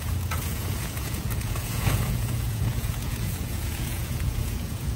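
Steaks sizzling faintly and steadily on a wire grate over hot campfire coals, with a few light clicks as metal tongs turn them over.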